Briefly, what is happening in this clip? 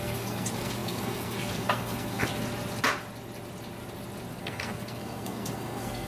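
Kitchen sound of running and dripping water over a steady low hum, with a few short clicks and knocks; the background changes abruptly a few times.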